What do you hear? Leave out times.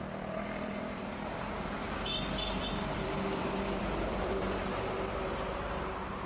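Motorcycle engine running steadily at low speed, with wind and road noise on the ride camera's microphone.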